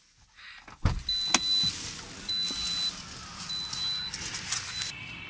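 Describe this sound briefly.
Toyota Corolla Altis.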